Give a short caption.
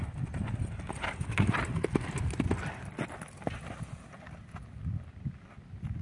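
Hoofbeats of a ridden horse on a dirt arena, a steady run of dull thuds.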